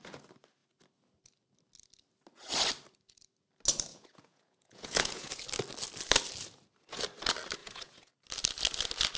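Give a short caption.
Cardboard and wrapping of Chronicles baseball card boxes being torn open and crinkled by hand.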